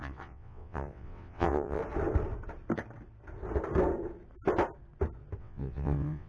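Irregular knocks and clatter from a flat sound-system unit and tools being handled and set down on a cluttered workbench, with several sharp bangs among rustling scrapes.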